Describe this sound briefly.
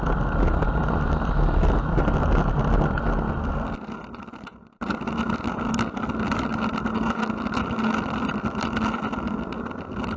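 Wind buffeting the microphone of a bicycle-mounted camera, with road noise, as the bike rolls along a road.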